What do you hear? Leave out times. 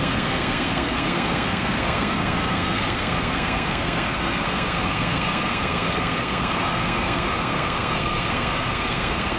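NJ Transit ALP46 electric locomotive's VVVF traction inverter whining with several steady tones over a deep rumble as the locomotive departs, shoving its train.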